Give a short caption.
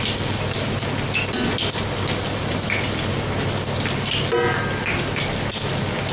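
Batter patties frying in shallow oil in a pan.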